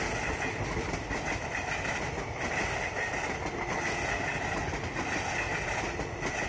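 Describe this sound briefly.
Indian Railways express passenger coaches running past at speed, the wheels clattering over rail joints in a steady clickety-clack with continuous rolling rumble.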